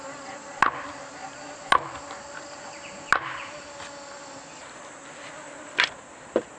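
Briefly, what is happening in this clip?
Machete chopping a raw chicken into pieces on a wooden board: about seventeen sharp chops at an uneven pace, the last few lighter. Insects drone steadily behind.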